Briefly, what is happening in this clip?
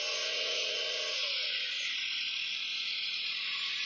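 Brush cutter with a tiller attachment running at high revs as its tines dig into soil.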